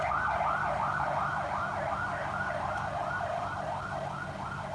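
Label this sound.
siren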